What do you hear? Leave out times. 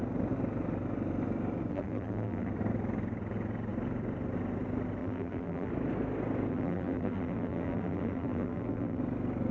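Suzuki DR650's single-cylinder four-stroke engine running steadily at low speed under way on a rough dirt road, mixed with road and wind noise.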